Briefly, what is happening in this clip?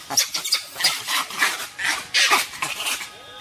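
Animal calls in quick, sharp runs of chattering.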